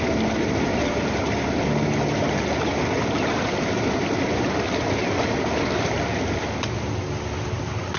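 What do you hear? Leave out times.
Running water of a stream, a steady rushing hiss.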